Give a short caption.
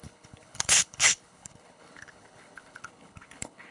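Metal clinks, knocks and light scrapes of a socket extension and loose parts as connecting-rod caps are unbolted from the crankshaft of a Mercedes M156 V8 during teardown. A few sharp, loud clacks stand out among lighter clicks.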